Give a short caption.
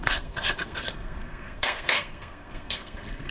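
Brass alcohol burner's tight screw lid being twisted off, with metallic clicks and scrapes.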